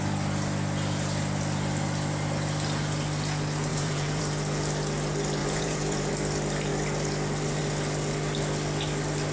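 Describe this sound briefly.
Aquarium pump running with a steady low hum, over an even hiss of moving water.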